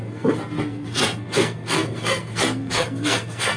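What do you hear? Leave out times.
Wet laundry being scrubbed by hand in a plastic basin.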